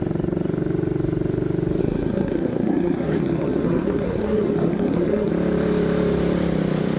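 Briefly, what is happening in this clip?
ATV engine running steadily under throttle while the quad rides along a muddy trail.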